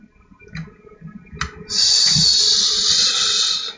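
A person exhaling hard near the microphone: one hissing breath of about two seconds, starting about halfway in and cutting off near the end, just after a faint click.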